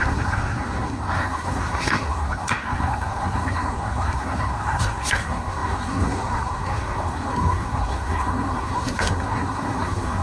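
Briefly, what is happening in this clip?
Water running steadily, with about a dozen sharp clicks and knocks at irregular intervals.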